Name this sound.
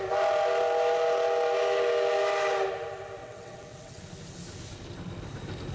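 steam locomotive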